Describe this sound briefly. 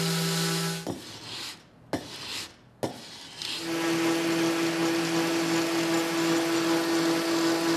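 Festool electric sander running with a steady hum against the edge of a solid walnut tabletop, rounding over a corner.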